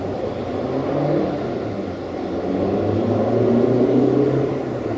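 Diesel rail engine running, its pitch shifting up and down, loudest a little before the end.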